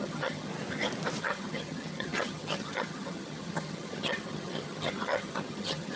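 Bull terrier puppy playing and pouncing: about a dozen faint, short, sharp sounds at irregular intervals, the loudest about four seconds in.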